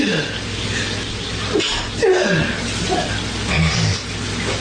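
A woman sneezing several times in a row, short sudden bursts each falling in pitch, set off by the spice seasoning she has just shaken over the burgers.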